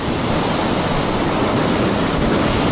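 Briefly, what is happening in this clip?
Ocean waves breaking and washing up a beach, a steady surf that swells and ebbs.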